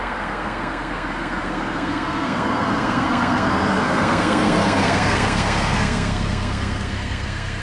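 A car passing by on the road, its engine and tyre noise growing louder to a peak about halfway through and then fading away.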